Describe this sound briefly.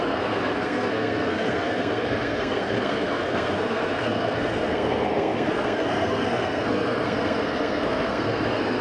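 Handheld gas torch burning steadily with a loud rushing flame, heating a copper boiler tube before silver soldering.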